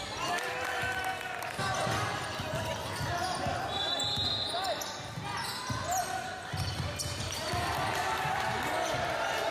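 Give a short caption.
Live basketball game sound: a ball bouncing on the court, with the overlapping voices of players and spectators calling out throughout.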